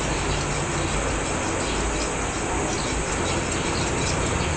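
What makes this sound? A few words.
scissors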